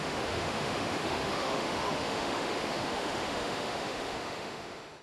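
Ocean surf washing onto a sandy beach, a steady rush, fading out to silence about four and a half seconds in.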